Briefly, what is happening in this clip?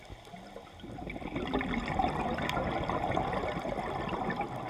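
Scuba diver breathing through a regulator underwater.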